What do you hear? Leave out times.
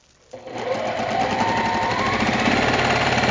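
Juki sewing machine stitching a seam through quilt patchwork.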